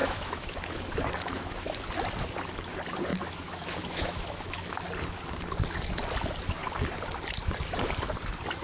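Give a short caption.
Kayak paddling: the paddle dips and splashes and water washes around the hull.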